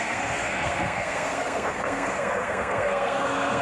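Steady outdoor background noise with a faint, even engine hum from construction machinery.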